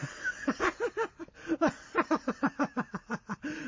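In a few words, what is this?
laughter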